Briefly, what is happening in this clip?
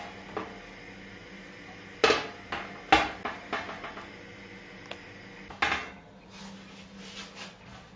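A black metal oven tray is laid over an aluminium baking pan as a lid, clanking against it in a few sharp metal knocks.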